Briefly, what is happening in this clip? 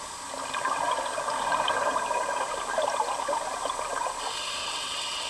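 Scuba diver's breathing heard underwater through the regulator.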